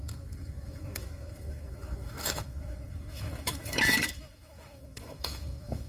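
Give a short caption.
A knife blade prying and scraping at the charred rind of a roasted jackfruit as its lid is lifted.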